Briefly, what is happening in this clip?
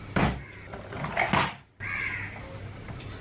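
Plastic clacks and knocks from a homemade PVC cantilever toolbox being handled, its trays and linkage arms swung open and shut and the box set down on the table. There are half a dozen separate knocks.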